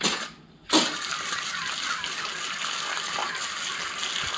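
Gloria FoamyClean 100 pressure foam sprayer hissing as it sprays foam onto a bike frame: two short spurts, then a steady spray from about a second in.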